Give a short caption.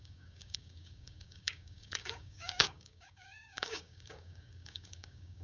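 Female Eclectus parrot giving about four drawn-out calls that slide down in pitch while laying an egg, with scattered light clicks and rustles between them.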